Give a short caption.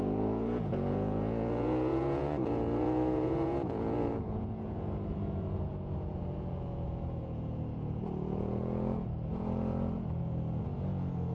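KTM 1290 Super Duke R's V-twin engine under way, revving up and falling back several times as the bike accelerates.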